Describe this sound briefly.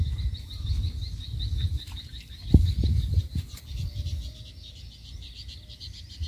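A steady high-pitched pulsing chorus of small calling animals, over a low rumble.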